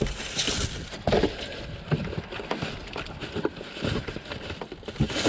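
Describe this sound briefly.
Rummaging through trash in a dumpster: plastic bags and food packaging rustling and crinkling, with irregular knocks and thumps as items and a cardboard box are handled.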